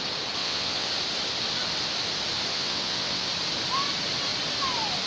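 Waterfall crashing into its pool, a steady rush of falling water. Two brief faint high sliding notes sound over it about three and a half and four and a half seconds in.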